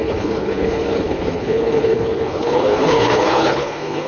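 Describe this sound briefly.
Motor vehicle engine running at a steady pitch.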